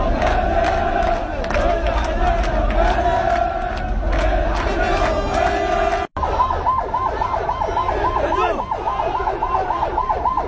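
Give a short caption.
A loud crowd of protesters shouting.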